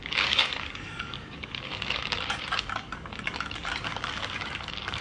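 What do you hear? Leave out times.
Dry kibble pouring from a plastic tub into a stainless steel bowl: a dense rattle of small pieces striking the metal.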